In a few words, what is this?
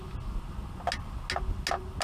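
hammer tapping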